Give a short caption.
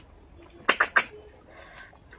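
Snail-eating sounds.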